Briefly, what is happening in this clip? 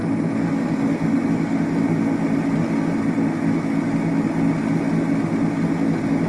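Homemade CNC lathe running, its spindle motor and chuck turning steadily with a constant hum.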